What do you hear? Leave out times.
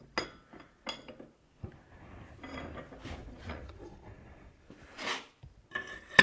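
Metal parts being handled at a bench vise: light clinks and taps as a steel Morse taper sleeve is set in the vise jaws, a short scrape.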